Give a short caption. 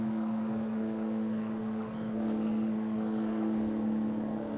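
A steady low mechanical hum made of several constant tones over a soft background noise, as from a machine running somewhere nearby.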